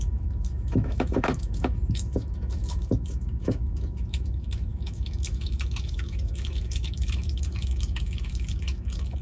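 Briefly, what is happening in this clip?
Red fox chewing a raw chicken leg: crackly, clicking chewing sounds.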